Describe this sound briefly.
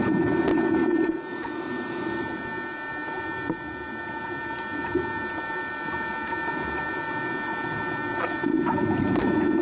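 A scuba diver breathing out through a regulator underwater.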